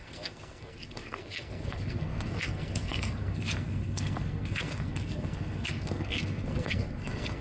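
Footsteps of a person walking, about two steps a second. A steady low hum comes in about two seconds in.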